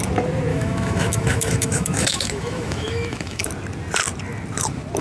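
Green hog plums (amra) being peeled against a boti blade: a series of short, irregular scraping and cutting strokes as the knife shaves off the skin.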